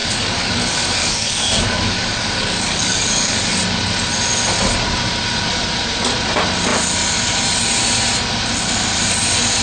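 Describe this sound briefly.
Factory machinery running steadily: a constant hum with a thin whine over it, and stretches of high hiss.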